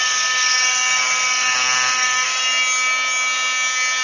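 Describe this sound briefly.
Oscillating multi-tool with a round diamond-grit masonry blade, grinding against hard tile mortar on a concrete floor. It makes a steady, high buzz with a gritty hiss.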